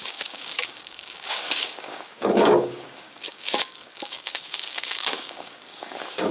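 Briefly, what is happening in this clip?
Plastic packing film and tape crinkling and crackling as they are peeled and torn off a thermos by hand.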